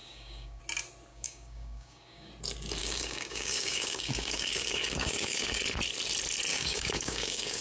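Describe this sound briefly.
A thin stream of liquid pouring onto a heap of flour in a stainless steel mixing bowl.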